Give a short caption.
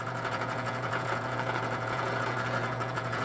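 Bench drill press motor running steadily with the Forstner bit spinning free, not cutting: a constant even hum.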